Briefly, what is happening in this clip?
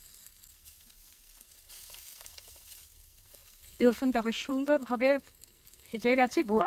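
Food frying in hot mustard oil in a pan, a steady sizzling hiss, with stirring. A voice comes in over it in several short stretches.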